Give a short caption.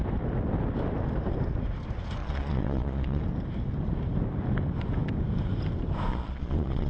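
Wind buffeting the camera microphone on a Bergamont Big Air 6.1 downhill mountain bike running fast down a dirt trail. Under it are the steady rumble of the tyres on dirt and stones and frequent clattering knocks from the bike's chain and frame over bumps.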